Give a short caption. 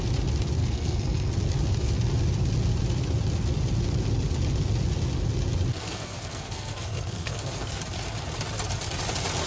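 Road and engine noise inside a car driving at motorway speed on a wet road: a steady deep rumble with tyre hiss.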